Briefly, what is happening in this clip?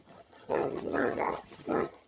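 English Mastiff vocalizing in protest at being told to get up: about four drawn-out grumbling moans that bend up and down in pitch, with short pauses between them.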